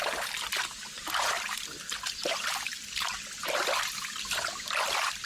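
Water in an inflatable boat splashing as a hand scoops it up and slops it over a small dog, in short splashes about two a second.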